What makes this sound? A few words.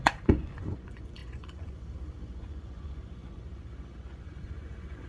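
pouring soda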